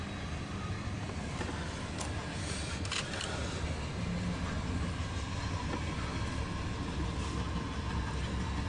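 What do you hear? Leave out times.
Loaded coal train rolling through a grade crossing: a steady low rumble of wheels on rail, heard from inside a car.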